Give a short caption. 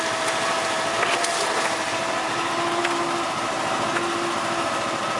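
Outboard motor running steadily under way, a hum that wavers slightly in pitch, over the rush of water along the hull. A few faint knocks come and go.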